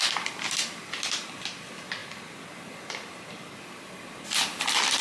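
Plastic crinkling and light plastic clicks as a boxed bingo game and its packaging are handled. There are several short rustles in the first two seconds, a near-silent pause, then another rustle near the end.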